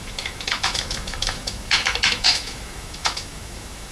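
Keystrokes on a Commodore 128 keyboard: about eight unevenly spaced key presses, the loudest a quick run of four around two seconds in.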